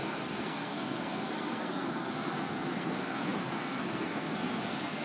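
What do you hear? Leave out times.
Ocean surf breaking and washing up the beach, a steady rush.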